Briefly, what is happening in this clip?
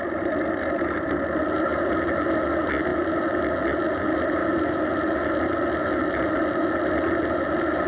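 Steady, unchanging riding noise picked up by a bicycle-mounted camera: wind and tyre rumble on the pavement, with road traffic running alongside.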